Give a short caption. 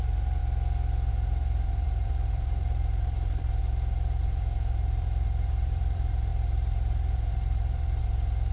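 Moto Guzzi V7 Special's 853 cc air-cooled V-twin running steadily.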